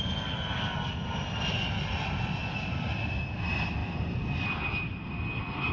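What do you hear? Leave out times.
Jet aircraft engines running.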